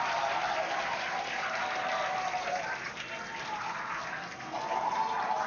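Crowd cheering and applauding, a dense wash of clapping and voices. It eases off about three seconds in and swells back up about four and a half seconds in.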